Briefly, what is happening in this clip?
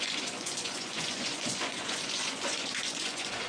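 Water splashing and trickling down from a leaking pipe in an opened, water-soaked ceiling.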